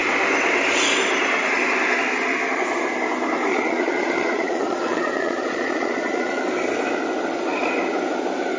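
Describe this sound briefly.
JCB telehandler with a loader bucket at work.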